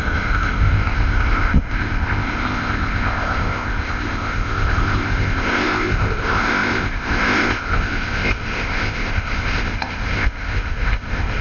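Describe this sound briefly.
Can-Am DS450 sport quad's single-cylinder four-stroke engine running hard under race throttle on a dirt track, heard from the rider's helmet camera.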